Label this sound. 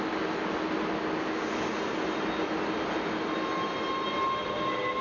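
subway train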